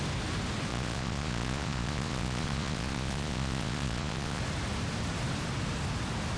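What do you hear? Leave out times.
Heavy thunderstorm rain: a dense, steady hiss with a constant low rumble underneath and no separate thunderclaps.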